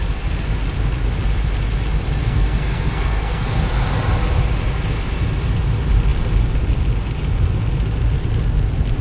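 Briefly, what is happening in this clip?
Car driving on a wet road, heard from inside the cabin: a steady low rumble with a hiss of tyres on water.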